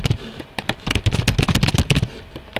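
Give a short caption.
Computer keyboard typing: quick runs of loud key clicks.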